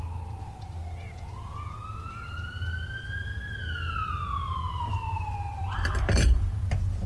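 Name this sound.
siren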